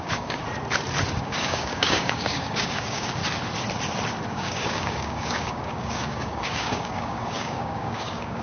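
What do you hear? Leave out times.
Footsteps of people walking: a string of irregular steps over a faint steady background.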